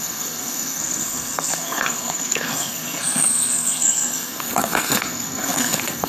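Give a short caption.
Small objects being handled on a desk.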